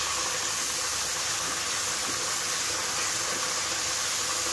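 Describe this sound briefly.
Fried onions and spice paste sizzling steadily in hot ghee and oil in a karahi.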